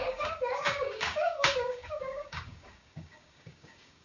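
A young girl's high voice vocalizing without clear words, wavering in pitch, mixed with several sharp taps, over the first two and a half seconds.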